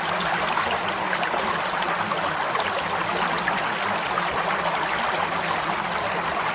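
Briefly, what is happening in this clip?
Steady running water, an unbroken rushing and trickling like a stream, with a faint low steady tone underneath.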